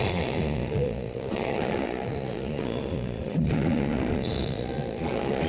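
Squash rally in a hall: the ball cracking off rackets and walls and players' footsteps on the wooden court floor, with a sudden heavy thump about three and a half seconds in.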